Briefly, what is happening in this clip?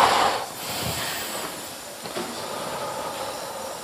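A person breathing out audibly through the nose or mouth during a seated forward-bend stretch.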